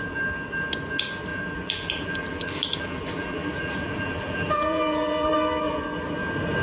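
A few sharp clicks, then a train horn sounds for about a second and a half in the second half.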